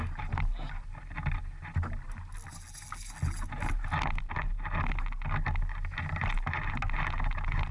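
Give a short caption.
Water sloshing and slapping against the hull of a small bamboo-outrigger boat, with a steady low rumble of wind on the camera microphone and irregular knocks and creaks from the boat and tackle while a fish is fought on a spinning rod.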